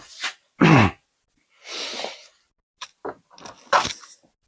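A man's two short grunts and a breathy exhale, followed by a few light clicks and a sharper knock of hand tools being handled about four seconds in.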